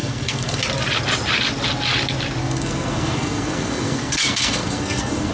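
Metal disc roller cutter clicking and scraping as it scores a slab of set peanut-jaggery chikki on a metal tray, over a steady low hum. Two louder sharp clacks come about four seconds in.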